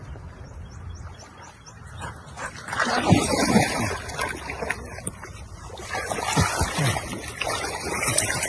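A dog splashing through shallow, muddy creek water close by, starting about three seconds in and going on in uneven bursts.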